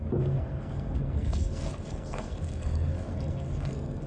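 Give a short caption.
A hand kneading flour into a wet yeast dough in a glass bowl: soft, sticky squishing of the dough.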